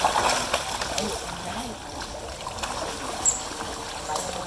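A dense crowd of catfish thrashing at the water's surface, making a continuous run of small splashes and slaps. The splashing is busiest in the first second.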